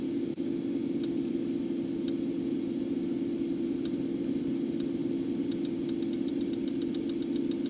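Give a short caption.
Steady hum of an idling police cruiser's engine and running fan.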